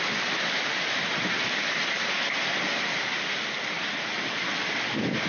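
Steady rush of wind and breaking sea around a sailing yacht under way in rough water, with a few louder, low, irregular bursts near the end.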